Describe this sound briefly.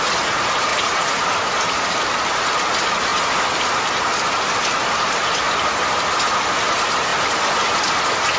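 Steady rain, a loud, even hiss of drops that does not change.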